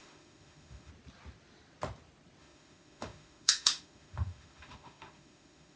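Scattered light clicks and soft knocks as the dog moves about and sniffs near the dish on the rug, the loudest a sharp double click a little under four seconds in.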